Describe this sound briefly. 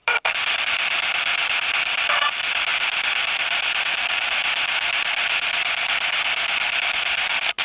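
Steady radio static hiss that cuts out briefly a few times.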